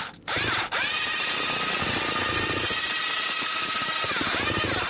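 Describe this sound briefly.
Electric drill with a mixing paddle stirring groundbait, its motor whine dipping and rising under load.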